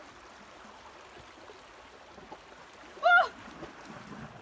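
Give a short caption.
Small waves washing over a rocky shore, a steady wash of water.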